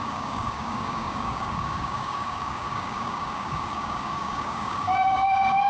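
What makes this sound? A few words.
steam whistle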